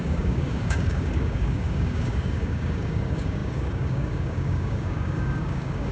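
Steady low outdoor rumble, with a single sharp click about half a second in.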